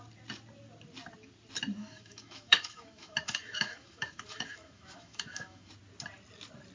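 Chopsticks and a spoon clicking and scraping against a plate while stirring through noodles and bean sprouts: a string of light, irregular clicks, the loudest nearly three seconds in.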